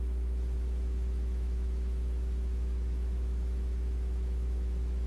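Steady low electrical hum with a few fainter steady tones above it and a light hiss.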